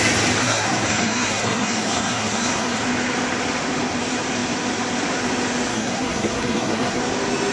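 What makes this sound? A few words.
freight train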